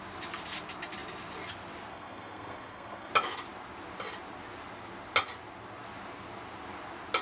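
Metal feeding tongs clicking against a food dish: three sharp clicks about two seconds apart, with a few fainter ticks between them.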